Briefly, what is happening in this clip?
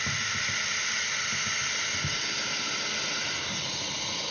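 Cordless drill driving a long self-drilling roofing screw with a sealing washer through the crest of a steel sandwich roof panel.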